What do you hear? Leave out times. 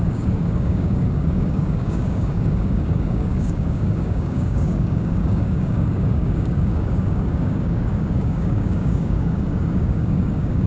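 Boeing 747-400 cabin noise during the climb: a steady, loud low rumble of the engines and rushing air heard inside the passenger cabin.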